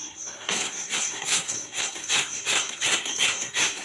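White radish (mooli) being grated on a handheld metal grater: rhythmic rasping strokes, about two and a half a second, starting about half a second in.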